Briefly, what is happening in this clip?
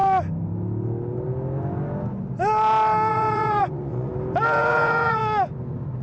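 Toyota GR Yaris driven hard.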